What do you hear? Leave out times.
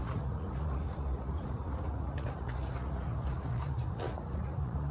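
Crickets chirping faintly in a steady, evenly pulsed high trill, with a few faint clicks.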